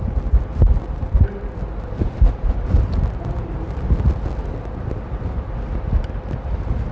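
Irregular low thumps and rumbling from wiring cables and connectors being handled and knocked against a robot arm's open housing, with a faint steady hum.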